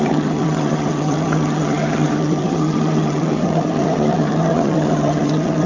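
Steady low hum of a boat engine running, holding one pitch, over a light hiss.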